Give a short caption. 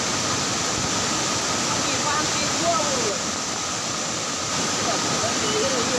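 A flooded river in spate, thick with mud, sand and stones, rushing past steadily at close range.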